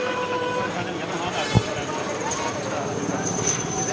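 Busy roadside noise of overlapping voices and traffic, with a vehicle horn held for about the first second and a single low thump a little under two seconds in.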